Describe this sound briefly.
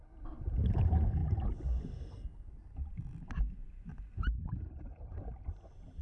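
Underwater water noise picked up by a submerged camera.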